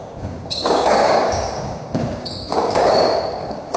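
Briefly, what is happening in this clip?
Squash rally.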